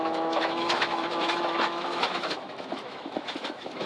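2004 Mitsubishi Lancer rally car's engine, heard from inside the cabin, pulling at steady high revs, then its note dropping away about two seconds in as the throttle comes off. Gravel rattles and pings against the car throughout, with tyre and road noise.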